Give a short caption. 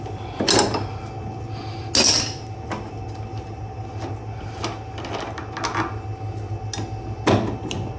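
Hand tools working on a go-kart's metal front hub: irregular metal clicks, clinks and taps, a few of them sharp and loud, with short bouts of scraping. A faint steady hum runs underneath.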